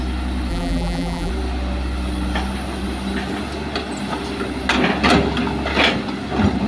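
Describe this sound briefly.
Kobelco SK200 hydraulic excavator's diesel engine running steadily under varying load while digging.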